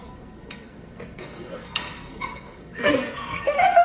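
Metal forks clinking against glass bowls several times in the first two and a half seconds, short light clinks with a brief ring. Laughter and a voice come in near the end.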